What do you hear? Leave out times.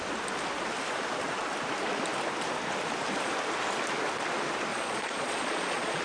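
Steady rush of a fast-flowing river over rapids, with a few light clicks of a spoon against a plate.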